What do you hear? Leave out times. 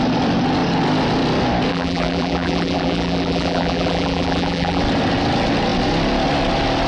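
Sachs 110 single-rotor Wankel rotary engine, peripheral-ported, taken from a 1964 post hole borer, running steadily with its pitch wavering slightly.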